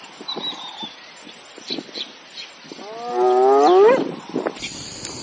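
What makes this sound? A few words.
leopard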